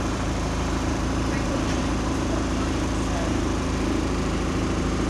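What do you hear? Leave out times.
Bus diesel engine heard from the rear seats inside the passenger cabin.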